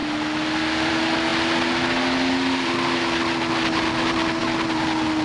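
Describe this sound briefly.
2007 Yamaha FZ6n's 600 cc inline-four engine, fitted with a Leo Vince aftermarket exhaust, running hard at high revs.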